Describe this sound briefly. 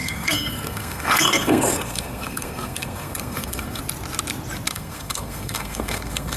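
Small metal hand tools clicking and clinking in scattered, irregular taps while working on a motorcycle's front brake caliper: a ratchet with a hex bit turning the pad retaining pin, and the brake pads being handled and pulled out.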